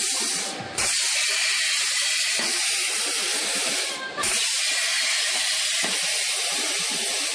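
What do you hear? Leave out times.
Plasma torch of a PlasmaCam CNC table cutting metal plate.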